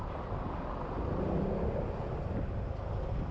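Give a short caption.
Yamaha XMAX scooter being ridden on the road.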